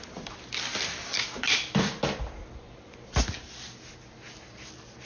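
Two burnt toasted bagel halves rubbed together to scrape off the char: a few short scratchy strokes, then a single knock about three and a half seconds in.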